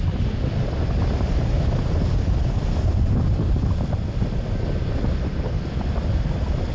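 Wind buffeting the microphone in flight under a paraglider: a steady, gusty low rumble.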